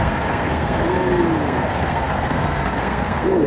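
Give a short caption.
Jakarta–Bandung high-speed electric multiple-unit train passing close by on an elevated track at about 200 km/h: a loud, steady rushing noise.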